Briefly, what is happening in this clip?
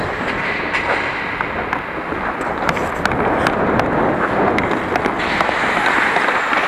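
Ice hockey skate blades scraping and carving across the ice during play, with sharp clacks of sticks and puck scattered throughout.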